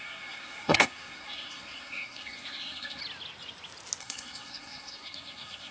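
A Hummer's door clunks open once, about half a second in, over outdoor ambience; afterwards birds chirp in short runs until the sound fades out near the end.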